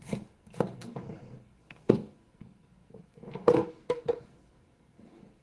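Kitchen knife cutting fresh ginger root on a cutting board: a few separate knocks and clicks of the blade, the sharpest about one and a half seconds in, then a louder cluster of clatters about three and a half seconds in as the knife is put down.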